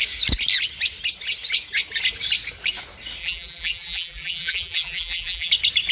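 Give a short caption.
Budgerigars chirping and chattering without pause, many rapid high twitters overlapping.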